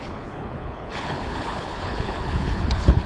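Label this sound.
wind and water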